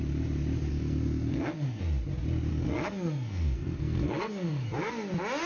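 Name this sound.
motorcycle engine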